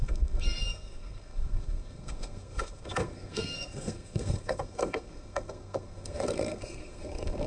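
Small clicks and knocks of a screwdriver driving screws into a mower's plastic switch panel, the sharpest about halfway through, with a bird calling briefly twice, once about half a second in and once more faintly about three and a half seconds in.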